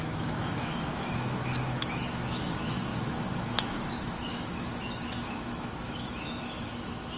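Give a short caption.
A small carving knife cutting into a wooden figure.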